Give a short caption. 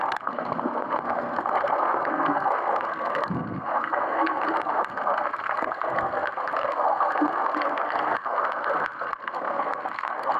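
Underwater sound picked up by a camera submerged while snorkeling: a steady, muffled rush of water with many small clicks and crackles throughout.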